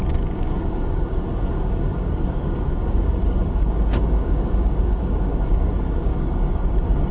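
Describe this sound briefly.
Steady low rumble of a car driving on a paved road, heard from inside the cabin.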